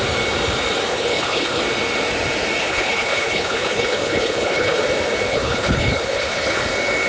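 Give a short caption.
Handheld electric hair dryer running steadily: a rushing blow of air with a thin, high whine.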